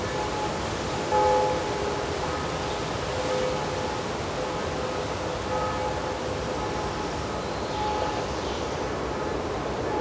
Poznan, Naramowice district, nature reserve "Zurawiniec" - bells and trees
pulsing sound of distant church bells spilling over the trees. peaceful, rustling forest ambience on a sunny Sunday.
Poznan, Poland